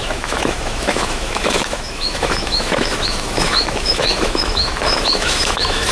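Footsteps of a person walking through grass and tilled soil, about two steps a second. From about two seconds in, a bird chirps in a high, evenly repeated series.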